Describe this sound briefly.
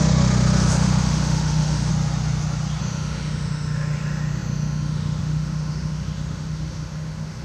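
A motor engine hum with a steady, unchanging pitch starts loud just after a brief silence and slowly fades.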